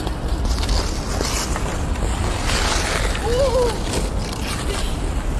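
Kids playing hockey: scattered clacks of sticks and puck with distant children's voices, over a steady low rumble. A short shout rises and falls about three and a half seconds in.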